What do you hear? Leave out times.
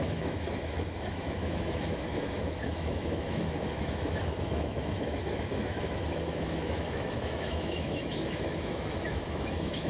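Freight cars rolling past at close range: tank cars and covered hoppers making a loud, steady rumble of steel wheels on rail.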